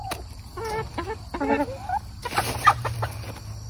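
Backyard hens clucking, several short calls in quick succession, with rustling and clicks a little past halfway as they scratch and peck through used tea bags on a compost pile.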